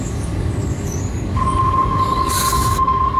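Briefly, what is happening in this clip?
Sydney Trains double-deck electric train braking to a stop at a platform.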